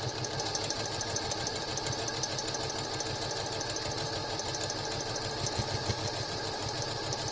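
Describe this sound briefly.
Electric sewing machine stitching around the edges of a quilt block.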